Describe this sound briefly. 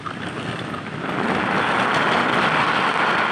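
Mini RC crawler's small electric motor and gears running and its tyres rolling over a wooden floor, picked up close by a phone mounted on the vehicle.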